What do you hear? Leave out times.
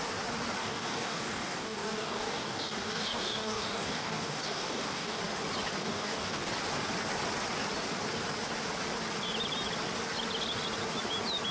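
Steady rush of water over a cascading waterfall, under a constant insect buzz.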